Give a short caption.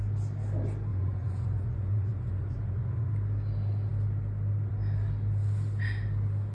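A steady low hum, unchanging throughout.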